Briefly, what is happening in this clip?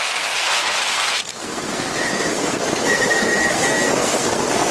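Steady rushing wind and road noise from a car driving along a road, with its tone changing abruptly a few times.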